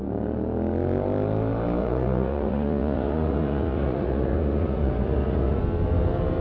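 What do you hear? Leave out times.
Sport motorcycle engine accelerating hard.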